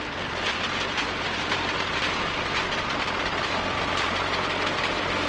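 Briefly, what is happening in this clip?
1939 Fordson N tractor's four-cylinder side-valve engine running steadily under load while pulling a reaper-binder through oats.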